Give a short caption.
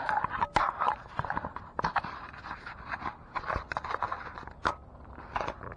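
Close handling noise of a camera being set against a tree trunk: scraping and rustling against the bark.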